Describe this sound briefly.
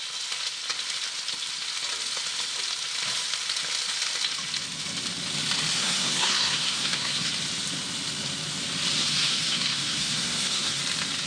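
Beef fillet searing in hot oil and garlic in a frying pan: a loud, steady sizzle that swells and eases as the meat is moved around.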